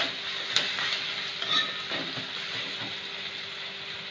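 Sliced onions sizzling in oil in a kadai on a high flame, with a steel spatula scraping the pan as it stirs them: two sharp strokes in the first second, then a few fainter ones over the steady sizzle. The onions are lightly browned and turning translucent.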